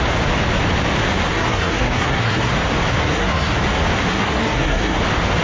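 Steady rushing of a waterfall pouring into a fast-flowing river, an even roar with no breaks.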